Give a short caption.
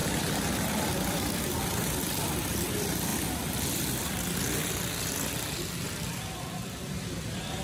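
A pack of racing go-karts going by, their small engines running together in one dense drone inside a large hall.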